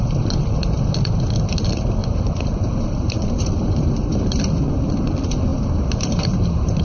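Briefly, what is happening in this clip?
Log fire crackling in a fireplace with a steady, swelling low wind.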